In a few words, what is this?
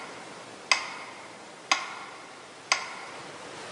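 ticking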